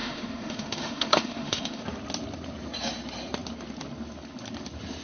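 Wood fire under a large cooking pot crackling, with scattered sharp irregular clicks over a low steady rumble.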